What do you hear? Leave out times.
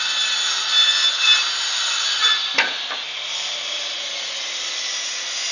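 Power saws cutting through a four-quarter cherry board.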